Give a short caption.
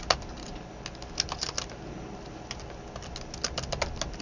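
Computer keyboard typing: quick runs of keystrokes with short pauses between them.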